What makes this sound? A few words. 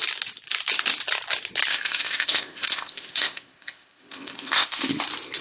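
foil wrapper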